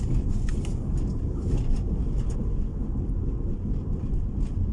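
Nissan car driving, heard from inside the cabin: a steady low rumble of engine and tyres on the road, with a few faint ticks.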